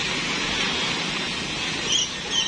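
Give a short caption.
Isuzu Elf dump truck's diesel engine running while its raised bed unloads crushed stone, with the steady rush of gravel sliding off the tailgate.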